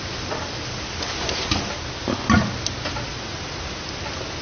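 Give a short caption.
Popcorn kernels beginning to pop one at a time inside a lidded cast-iron skillet.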